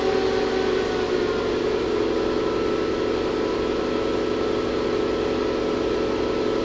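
Steady hum and whir of a running 2500-watt ZVS induction heater rig, with a few constant tones, while a piece of sheet steel over its pancake work coil draws about 26 amps.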